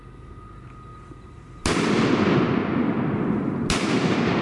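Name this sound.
shotgun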